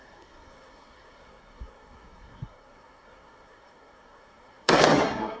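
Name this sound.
gunshot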